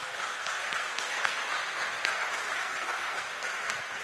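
Audience applauding: many hands clapping, faint and steady.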